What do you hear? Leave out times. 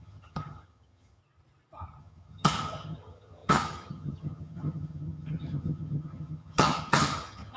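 A ball being kicked during play: a series of sharp thumps spaced irregularly through the stretch, with players' loud shouts and calls in between.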